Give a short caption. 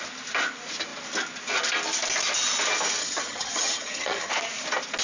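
Chimney inspection camera head and its push cable knocking and scraping against the flue liner as it is lowered down the flue, with irregular sharp clicks over a steady rustling hiss.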